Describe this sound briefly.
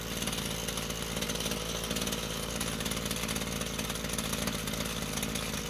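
Mitsubishi TL26 26cc two-stroke brush cutter engine running at low throttle, not revved hard.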